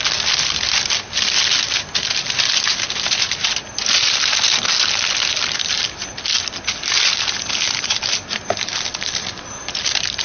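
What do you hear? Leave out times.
Aluminium foil crinkling and crumpling as hands fold and crimp it into a sealed packet around a fish, in irregular rustling bursts with brief pauses.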